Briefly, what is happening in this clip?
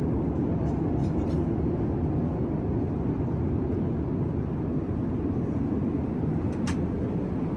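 Steady cabin noise of an Airbus A350-1000 airliner in flight: an even, low roar of airflow and engines, with a few light clicks from the cabin.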